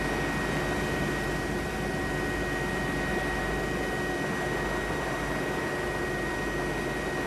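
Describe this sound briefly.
Helicopter cabin noise.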